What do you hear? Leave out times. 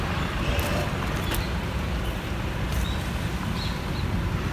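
Outdoor ambience: a steady low rumble with faint, scattered bird chirps and a few light clicks.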